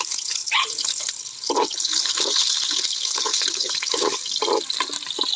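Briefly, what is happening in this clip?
Chopped garlic and onion sizzling in hot oil in a large pot.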